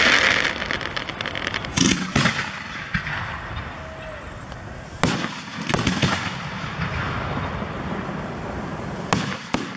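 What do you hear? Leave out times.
Aerial fireworks display.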